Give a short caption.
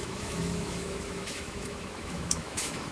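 A steady low motor hum, with a couple of faint wet mouth clicks from licking an ice cream cone.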